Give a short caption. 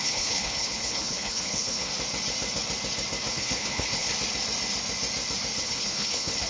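A 48-inch vertical band saw running with a steady mechanical din and a high whine, while a log is fed along its table to the blade.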